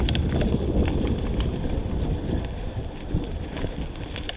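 Wind buffeting the microphone as a low rumble, with scattered sharp clicks and rattles from a Scott eSpark 720 e-mountain bike rolling downhill over a rough trail. The rumble eases about halfway through.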